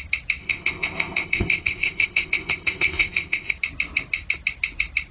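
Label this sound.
watch ticking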